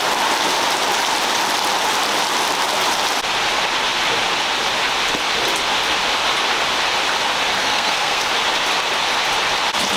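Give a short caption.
Food frying in hot oil in a pan: a steady, loud sizzle that shifts slightly in tone a few times.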